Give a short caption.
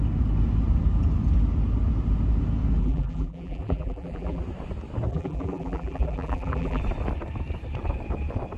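Suzuki Carry minivan on the move: a loud, steady low rumble of engine and road noise with wind.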